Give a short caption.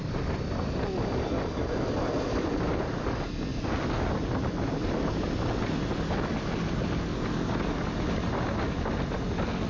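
Steady wind buffeting the microphone of a helmet-mounted camera, over the running engine of a 2016 Honda CB500F, a parallel twin, as the motorcycle rides along at a constant pace.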